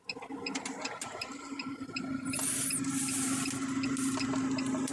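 Car turn-signal indicator clicking steadily about twice a second inside the cabin, over the low hum of the engine as the car pulls out into a turn.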